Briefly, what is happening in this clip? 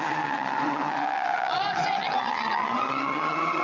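A car doing donuts or drifting.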